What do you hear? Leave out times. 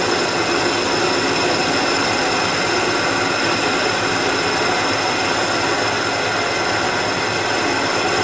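Metal lathe running while a carbide parting-off insert cuts grooves into a spinning brass bar.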